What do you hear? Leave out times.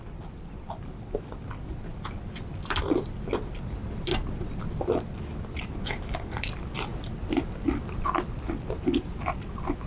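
Close-miked eating sounds: chewing and biting with many short, irregular crunches and mouth clicks as food is eaten by hand.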